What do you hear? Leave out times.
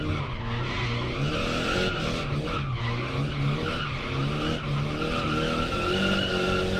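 Nissan S14 drift car heard from inside the cabin, its engine revving up and falling back again and again while the tyres squeal and skid through the drifts.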